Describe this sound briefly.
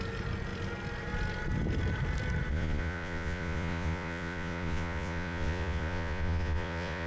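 Wind buffeting a frame-mounted camera's microphone and the tyres rumbling over asphalt as a tilting tadpole trike is ridden along a road, with a faint steady whine underneath.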